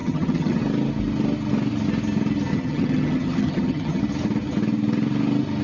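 Royal Enfield Bullet 350 single-cylinder engine running steadily just after a hand-kick start, its exhaust giving a fast, even thump. The owner says its contact-breaker points are out of adjustment and the slow-running screw has been set up a little.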